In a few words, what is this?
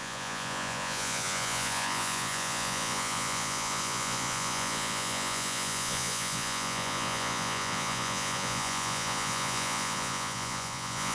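torch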